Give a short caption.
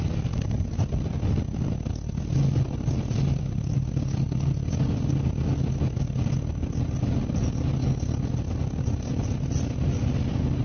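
Car engine and tyre noise heard from inside the cabin while driving on a wet road: a steady low hum over a constant hiss.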